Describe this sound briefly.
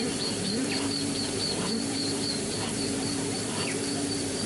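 Wildlife ambience.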